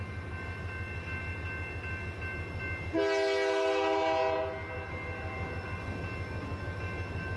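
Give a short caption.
Diesel locomotive's air horn sounding the grade-crossing signal.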